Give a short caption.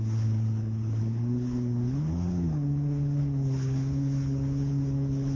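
Jet ski engine running under way across a choppy sea, with a steady rush of water.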